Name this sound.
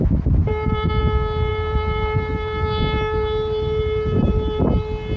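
boat horn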